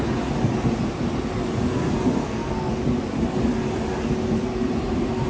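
Medha-equipped EMU local train running at speed, heard from inside the coach: a continuous rumble of wheels on rails with a steady hum of traction-motor tones over it.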